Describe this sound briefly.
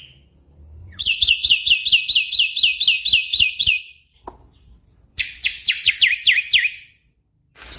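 Black-winged myna (jalak putih) singing.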